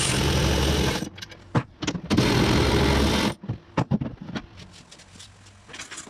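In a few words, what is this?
power tool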